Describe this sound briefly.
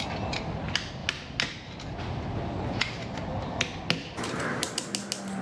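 Hammer striking a punch held against a fitting on a removed turbocharger.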